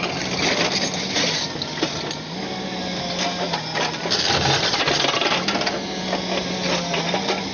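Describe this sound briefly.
Caterpillar 320D2 excavator's diesel engine running with a steady hum that steps slightly up and down in pitch, over repeated metallic clanks and clicks of the steel track chain being refitted.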